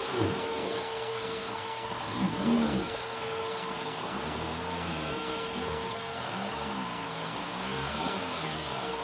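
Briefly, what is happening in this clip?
Bagless upright vacuum cleaner running on a rug: a steady whine over a rushing airflow.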